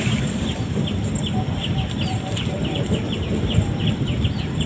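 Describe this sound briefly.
Dry sticks and grass crackling and rustling as a stick snare trap is set in the ground by hand, over a steady low rumble of wind on the microphone. Faint high chirps come and go.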